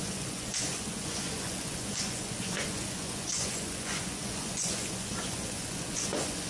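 Chinese long beans being broken into short pieces by hand, each break a faint, sharp snap, about eight at irregular intervals over a low steady room hum.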